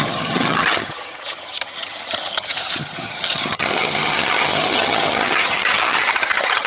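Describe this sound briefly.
Skateboard wheels rolling over pavement and concrete, with sharp clacks of the board striking the ground during tricks. The rolling noise changes abruptly several times from one short take to the next.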